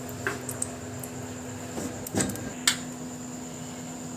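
A few soft taps and knocks of paratha dough being pressed and spread out flat by hand, over a steady low electrical hum.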